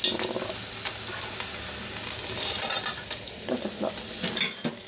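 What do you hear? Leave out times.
Cassava fritters sizzling in hot oil in a steel wok, with a steady hiss. A metal spatula scrapes and knocks against the wok now and then as the fried fritters are lifted out.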